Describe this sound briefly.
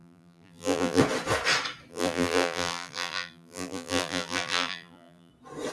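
Kitchen knife slicing an onion on a glass chopping board: runs of quick cutting strokes with short pauses between them.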